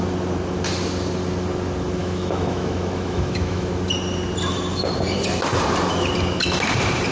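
Badminton rally: rackets strike the shuttlecock with sharp cracks at irregular intervals, and sneakers give short high squeaks on the court floor in the middle of the rally. A steady hum runs underneath.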